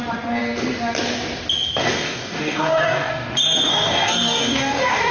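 Badminton rackets hitting a shuttlecock several times during a rally, with people's voices talking and calling around the court.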